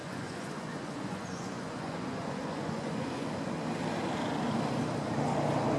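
Steady rumble of a running motor vehicle engine off camera, growing louder over the last couple of seconds.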